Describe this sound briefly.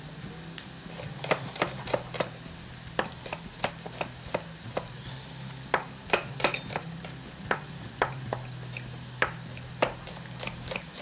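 Kitchen knife roughly chopping garlic cloves on a wooden chopping board: irregular knocks of the blade hitting the board, some much sharper than others, over a steady low hum.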